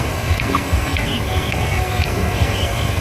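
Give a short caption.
Steamed snail shells clicking and clacking as snails are picked from a pile and the meat is worked out with a toothpick.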